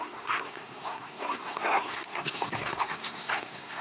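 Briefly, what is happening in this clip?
Two Irish Wolfhounds, a puppy and an adult, play-wrestling: panting with many irregular short, sharp sounds of mouthing and scuffling.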